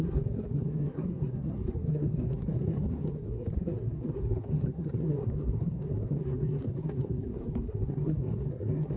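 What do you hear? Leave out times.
Steady low road and engine rumble of a car being driven, heard from inside the car.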